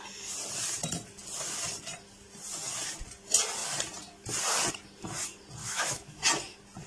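Sliced onion being swept by hand across a plastic cutting board into a glass bowl: a run of short, soft rustling scrapes with a few light clicks.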